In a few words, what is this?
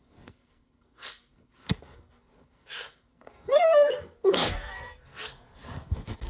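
dog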